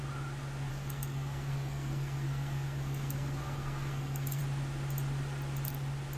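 A steady low hum with faint, scattered clicks of a computer keyboard and mouse as text is typed and selected, the clicks coming more often in the second half.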